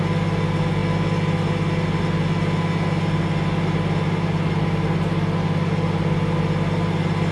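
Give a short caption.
Microwave oven running with a steady hum.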